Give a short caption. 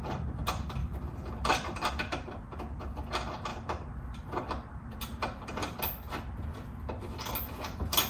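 Small, irregular metal clicks and taps as a washer and nut are fitted onto a trailer axle mounting bolt by hand, some clicks coming in quick little runs.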